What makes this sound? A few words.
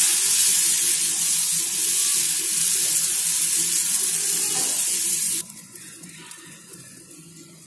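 sizzling batter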